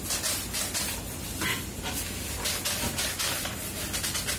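Whiteboard eraser wiping across a whiteboard in quick, repeated rubbing strokes.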